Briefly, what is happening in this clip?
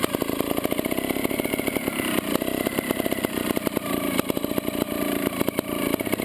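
Trials motorcycle engine running at low revs as the bike picks its way over rocks.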